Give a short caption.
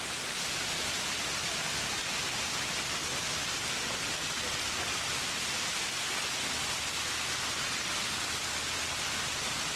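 Arching jets of a plaza fountain spraying and splashing onto wet pavement close by: a steady hiss of falling water.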